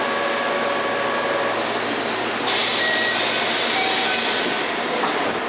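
Door chime of a Keihan 13000-series car (13006), the same type as on JR West's 225 series, sounding a few short tones as the doors close. It plays over the steady hum and hiss inside the stopped train, and the doors knock shut near the end.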